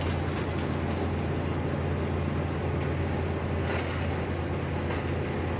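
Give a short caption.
Foley Belsaw circular sawmill running steadily, its large circular blade spinning freely with no log in the cut, a constant low machine hum with a few light clicks and knocks.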